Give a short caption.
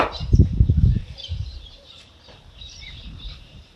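Hammer blows on a new wooden door step.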